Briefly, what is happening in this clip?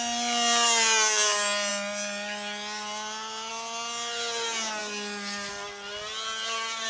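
Control-line model airplane's motor and propeller running at full power as it circles.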